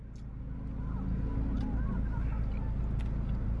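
Low rumble of a car's engine running, heard inside the cabin, growing louder over the first second or so and then holding steady, with faint voices under it.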